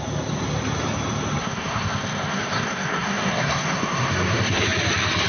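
Insects droning steadily on one high, thin pitch, with a motorcycle engine growing louder near the end.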